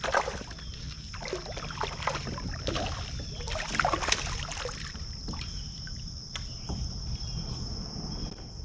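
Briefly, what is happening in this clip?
A steady, high-pitched insect chorus, with water and hull noises from a kayak.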